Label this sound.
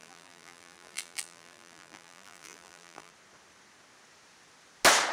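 pistol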